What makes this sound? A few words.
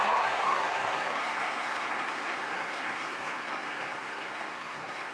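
audience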